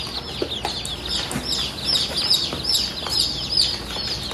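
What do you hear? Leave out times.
A brood of baby chicks and ducklings peeping without pause: many high, quick, downward-sliding peeps overlapping one another.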